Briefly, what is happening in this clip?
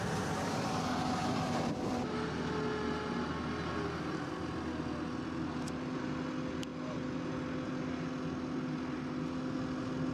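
Case CVX 130 tractor's diesel engine running steadily as it pulls a Claas Liner 2900 twin-rotor rake windrowing cut grass.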